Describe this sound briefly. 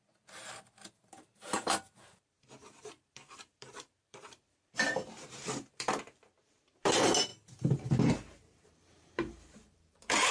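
Light knocks and handling of plywood on a workbench.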